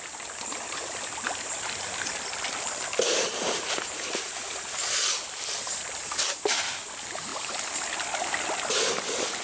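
Tilapia feeding at the pond surface, splashing and churning the water in a continuous wash of splashes, with sharper splashes every second or two.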